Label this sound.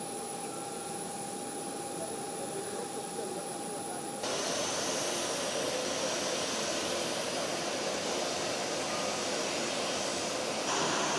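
jet engine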